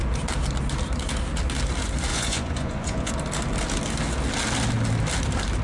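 Plastic mailer bag crinkling and rustling in the hands while a small craft knife slits it open, with irregular scratchy crackles as the blade cuts the film.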